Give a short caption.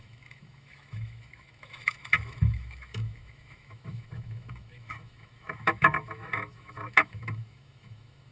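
Irregular knocks, rattles and splashy clatter as a smallmouth bass is played and landed from a bass boat's front deck, over a low steady hum.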